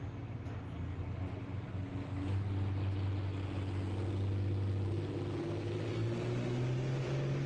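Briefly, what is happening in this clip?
Pulling tractor's engine at full throttle hauling the weight sled, loud and steady.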